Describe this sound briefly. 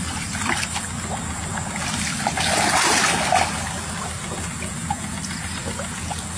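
Shallow muddy water splashing and sloshing in irregular bursts as a person wades through it and pushes a woven basket fish trap down into the water.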